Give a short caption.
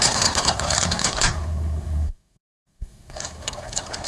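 Super 8 film projector running with a fast, even mechanical clatter and hiss.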